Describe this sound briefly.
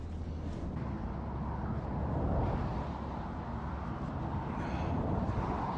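Road traffic on the highway alongside.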